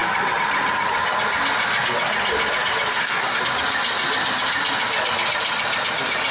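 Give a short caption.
HO-scale model tank cars rolling past on the layout track.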